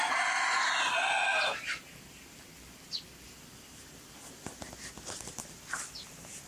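A young cockerel crowing once, a crow of nearly two seconds that shifts pitch about half a second in. Faint clicks and rustles follow.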